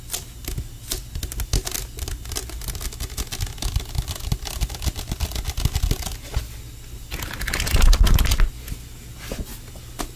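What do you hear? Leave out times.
Fingertips and nails tapping and scratching on the glossy cover of a booklet held close to the microphone, a quick irregular run of small clicks.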